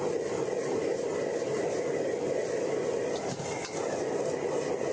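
Gas wok burner giving off a steady loud rush as fried rice is stir-fried and tossed in the wok, with the metal ladle clicking and scraping against the wok.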